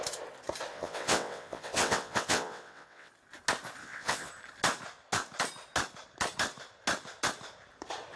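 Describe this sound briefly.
Handgun shots fired in rapid strings.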